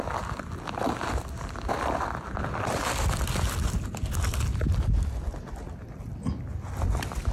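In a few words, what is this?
footsteps on gravel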